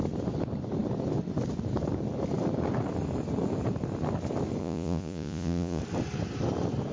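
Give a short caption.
Motorcycle on the move: steady wind buffeting on the microphone over the drone of the engine and tyres.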